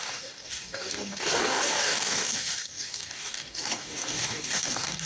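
Water splashing and pouring out of a mesh fish keepnet as it is lifted from the pond, with a rush about one and a half seconds in that trickles away.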